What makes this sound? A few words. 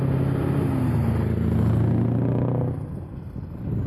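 truck engine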